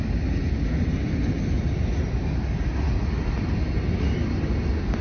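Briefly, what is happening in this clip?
A very slow BNSF freight train passing close by.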